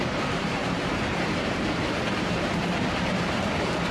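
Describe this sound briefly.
H0-scale model train running along the layout's track: a steady rushing of small wheels rolling on the rails, with a faint low motor hum at times.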